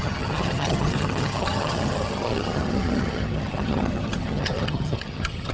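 Ibis Ripmo AF mountain bike rolling along a dirt singletrack: wind rushing over the camera microphone and the tyres on the dirt, heavier for the first two seconds. A few sharp clicks and rattles from the bike over bumps come late on.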